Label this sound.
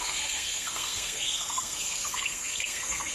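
birds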